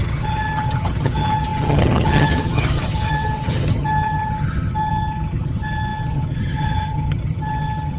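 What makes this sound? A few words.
van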